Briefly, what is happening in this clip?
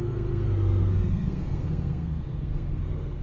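Inside a Solaris Urbino 8.9 LE city bus on the move: the Cummins ISB6.7 inline-six diesel runs with a steady low rumble through the Voith automatic gearbox. A whine rises and falls several times as the bus speeds up and slows down.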